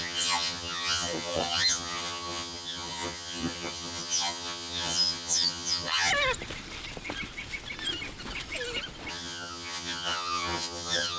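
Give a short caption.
A pack of African wild dogs twittering.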